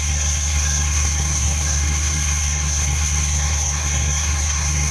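Six-cylinder diesel engine driving a feedwater pump, running steadily. A steady high whine sits above the low engine hum.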